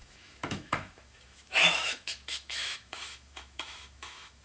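A person's short breathy exhale about two seconds in, after a soft knock, among scattered faint clicks in a small quiet room.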